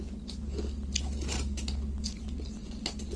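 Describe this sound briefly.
Close-up crunching and chewing of crushed ice.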